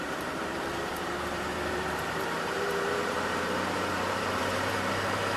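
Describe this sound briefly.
1949 Bedford OB coach's six-cylinder petrol engine pulling as the coach drives, heard from the cab, its note rising as it gathers speed.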